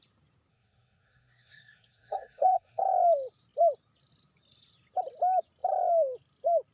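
A dove cooing: two phrases of four low coos, the third coo in each longer and falling in pitch.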